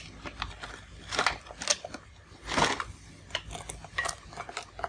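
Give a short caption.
Crinkly packaging being handled.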